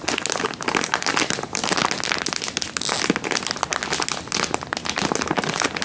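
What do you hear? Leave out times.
Packaging crinkled and scrunched by hand.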